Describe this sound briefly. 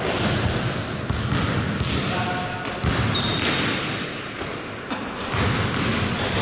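Basketball bouncing and knocking on a sports-hall court during play, many times over, with brief high squeaks and indistinct players' voices ringing in the large hall.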